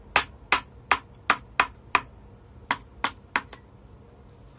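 A small bushing-type exhaust fan motor being taken apart by hand: about a dozen sharp knocks as its end cover and rotor are worked loose, in two quick runs with a short pause around two and a half seconds in and one last knock near the end.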